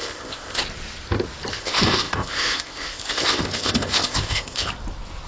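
Knocks and bumps against a small boat as a hooked crappie is reeled in beside it: two sharp knocks about a second and a half and two seconds in, then a run of small clicks and knocks, with wind rumbling on the microphone throughout.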